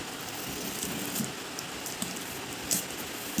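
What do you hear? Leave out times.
Hands handling a cardboard box, with a few light knocks and scrapes of the cardboard, over a steady background hiss.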